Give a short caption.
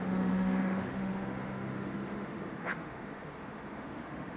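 Street traffic.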